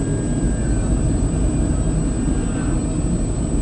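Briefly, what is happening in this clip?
Steady engine and tyre rumble inside a moving car, picked up by the dashcam's built-in microphone, with a thin constant high-pitched whine.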